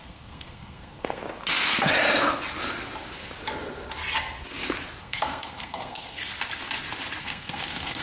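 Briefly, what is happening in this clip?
Hand screwdriver working the clutch cover screws out of a Honda Z50 engine case: scattered metal clinks, clicks and scrapes of tool and screws.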